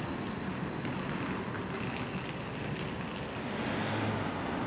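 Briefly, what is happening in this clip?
Wind buffeting the microphone over steady outdoor background noise.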